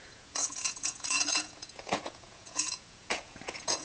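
A pile of costume jewelry being handled: metal chains, beads and bangles clinking and rattling against each other and the tabletop. It is a string of sharp, separate clinks that starts about half a second in, with the loudest ones about one and a half seconds in.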